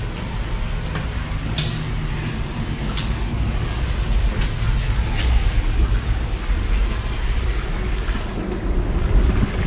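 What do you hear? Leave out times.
Shallow water running through a storm-water tunnel, a steady rushing with a few sharp clicks and knocks scattered through it.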